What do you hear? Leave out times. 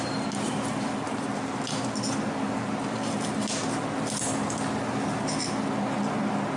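Hobby-knife blade scraping and picking paint out of the anvil-mount hole of a freshly painted metal stand base.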